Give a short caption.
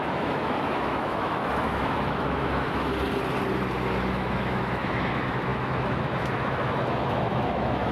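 Heavy road traffic passing close by on a bridge: tyre noise from lorries with a low engine hum underneath.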